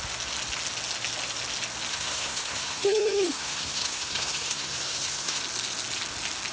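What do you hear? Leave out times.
Heavy rain falling steadily, spattering on the ground with many fine drop ticks.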